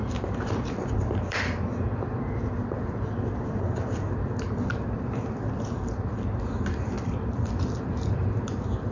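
Shetland sheepdog gnawing a cow horn: irregular small clicks and scrapes of teeth on hard horn, with one sharp, much louder click about a second in.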